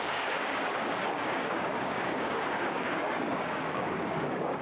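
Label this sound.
jet aircraft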